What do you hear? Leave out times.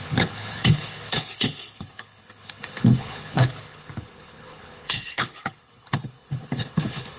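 Honey bees buzzing steadily around an exposed hive while a prying tool clicks and knocks against the overhang trim as it is levered open.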